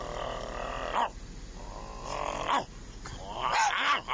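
Growling and grunting in three bouts, the last the loudest with a wavering pitch: a man barking and growling at his Boston terrier, and the dog growling back.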